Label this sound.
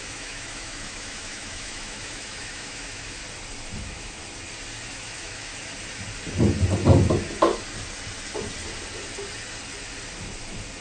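running water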